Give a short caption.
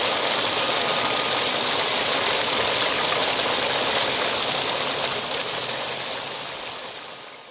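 Water pouring steadily from a pump-fed spray bar down a 3-foot test sluice and splashing into the catch tub below, a constant rushing hiss.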